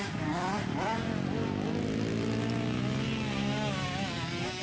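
Motocross dirt bike engines running on the track, revving with the pitch climbing steadily through the middle.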